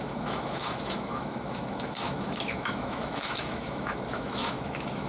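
Close-up biting and chewing of a lettuce-wrapped burger, a homemade copy of MOS Burger's Natsumi: crisp lettuce crunches at an irregular pace, a few of them louder, with the paper wrapper crinkling.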